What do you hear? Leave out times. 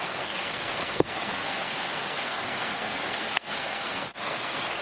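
Mountain creek water rushing steadily close by, a loud even wash. The sound drops out for an instant several times.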